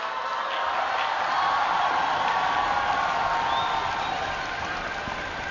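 Concert hall audience applauding and cheering, swelling to a peak about one and a half seconds in and then slowly dying away.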